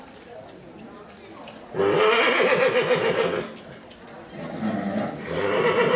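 Horse whinnying twice: a long, quavering neigh about two seconds in, then a second one near the end. Faint hoofbeats on the arena footing come before the first call.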